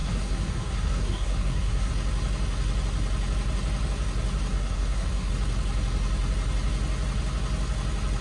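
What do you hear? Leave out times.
Tow truck engine idling steadily, a constant low drone heard from inside the truck's cab.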